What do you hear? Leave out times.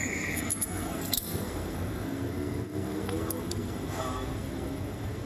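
Light metallic clinks and scrapes as steel parts are set down and shifted on a lathe's compound slide.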